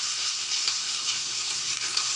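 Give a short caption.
Hot oil sizzling steadily in a kadai as a tempering of dried red chillies, crushed garlic, mustard seeds, cumin and chana dal fries, with a few sharp clicks.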